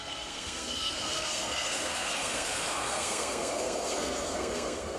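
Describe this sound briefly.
AirAsia Airbus A320-216's CFM56 jet engines at takeoff power as the airliner climbs out past the spotter.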